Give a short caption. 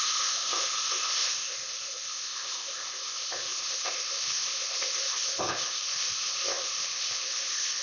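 Chicken strips, onion and green pepper sizzling in a frying pan, with a steady hiss.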